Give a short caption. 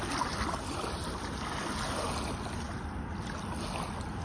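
Steady wind rumble on the microphone, with gentle water sounds from small ripples on the lake.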